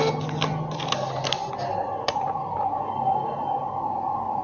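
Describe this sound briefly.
Balaji BBP billing machine's built-in thermal receipt printer printing out the saved header and footer.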